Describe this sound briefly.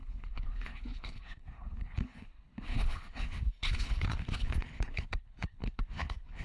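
Close rustling and scraping with irregular sharp knocks as the camera is handled and repositioned.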